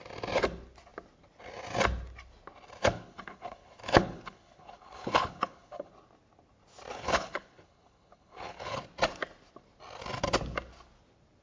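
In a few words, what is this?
carving chisel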